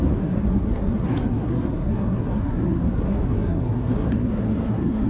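Steady low rush of an Airbus A380's cabin noise in flight: airflow and engine noise. Two faint light clicks stand out, about a second in and again near the end.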